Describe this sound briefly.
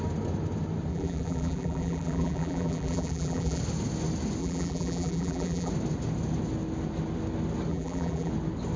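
Diesel locomotive's horn sounding two long blasts.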